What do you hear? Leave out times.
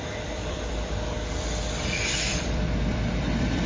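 A regional passenger train runs into the station and passes close by with a steady rumble of wheels and running gear that grows louder as it comes alongside.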